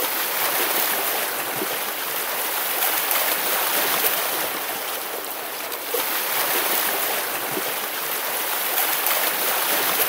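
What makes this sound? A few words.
water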